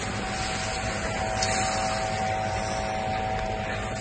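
Steady background noise with a faint, even hum and no distinct events.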